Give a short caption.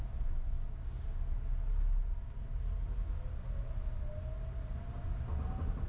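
Sunrise Izumo sleeper train, a 285 series electric train, pulling out of the station, heard from inside its compartment.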